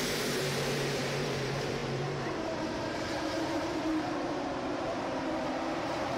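Super GT race cars running at speed past the grandstand, one after another. A car's engine note drops in pitch as it goes by near the start, and the next car's engine rises as it approaches near the end.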